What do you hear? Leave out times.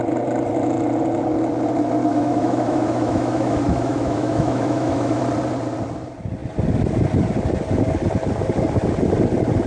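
Electric Britânia desk fan running: a steady motor hum with the whoosh of the spinning blade.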